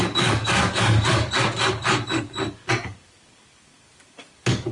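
A screw being driven into the wooden bench bracket with a cordless drill-driver: a rapid, even run of grinding strokes, about five a second, that stops about three seconds in.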